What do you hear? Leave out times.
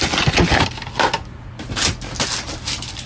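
Packs of scrapbook embellishments being handled.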